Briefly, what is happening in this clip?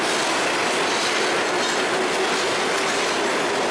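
Vintage New York City subway cars of the R12, R14, R15 and R33 classes running through an underground station without stopping: a steady, loud noise of steel wheels on the rails that echoes off the station walls.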